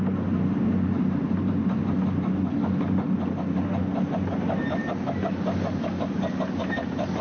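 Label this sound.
steam train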